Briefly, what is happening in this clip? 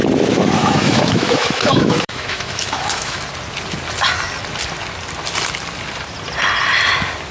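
Water sloshing and splashing in irregular bursts at the river's edge.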